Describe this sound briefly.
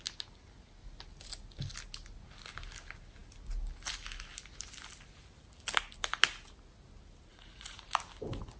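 Clear plastic piping bag crinkling as small foam beads are squeezed out of it onto a bowl of foam beads.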